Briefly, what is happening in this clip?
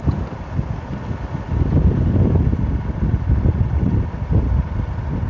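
Wind buffeting the microphone of a moving motorcycle, over the engine and road noise.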